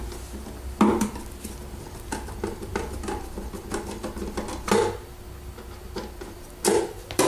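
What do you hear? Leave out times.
Light metallic clicks and knocks of a screwdriver undoing screws in a metal equipment case, scattered and irregular.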